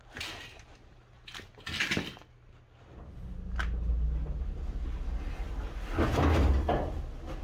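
A few short knocks and scrapes, then a low steady hum, with a thump and shuffling about two-thirds through as a person climbs into a bare steel truck cab.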